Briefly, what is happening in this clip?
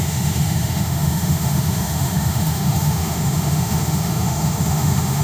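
Combine harvester's diesel engine running steadily as it cuts rice, a continuous low drone.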